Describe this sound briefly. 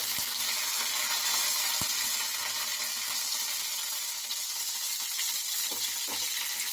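Curry leaves, dried red chillies and mustard seeds sizzling in hot oil in a small tempering pan on a gas flame, a steady high hiss.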